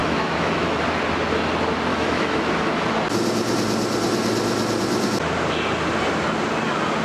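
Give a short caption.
Kintetsu limited express train running along a platform inside an underground station, a continuous rumble of wheels and motors that changes character several times.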